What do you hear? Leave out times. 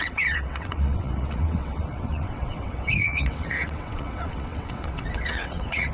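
Rainbow lorikeets screeching in short, harsh calls, over and over.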